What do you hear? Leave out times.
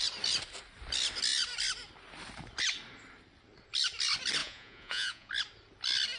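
Birds squawking.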